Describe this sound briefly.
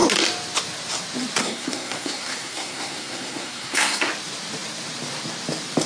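Scattered clinks and knocks of hand tools and bolt hardware being handled on a steel magnet housing.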